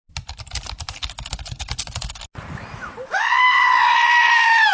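A puppy's long, high howling cry, held steady for nearly two seconds and dropping in pitch at the end, after some soft rustling and clicks. Near the end a gull's loud, wavering screeching calls break in, the loudest sound here.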